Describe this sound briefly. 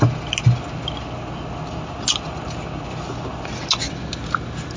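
Scattered clicks, taps and rustles of hands and a phone working among a truck's dashboard wiring harness, over a steady low hum.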